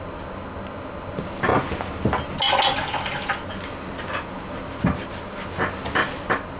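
Paintbrushes and painting tools clinking and knocking as they are handled. A quick cluster of clicks comes about one and a half to two and a half seconds in, including one short ringing clink, then a few scattered light knocks.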